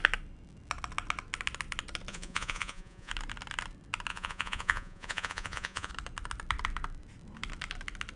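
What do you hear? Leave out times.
Keychron Q2 mechanical keyboard with steel plate, lubed SP-Star Magic Girl tactile switches and MT3 keycaps being typed on: steady runs of key clacks with short pauses.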